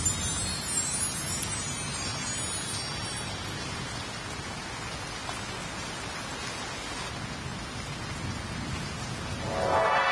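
Heavy rain pouring steadily, with a louder rushing swell building near the end.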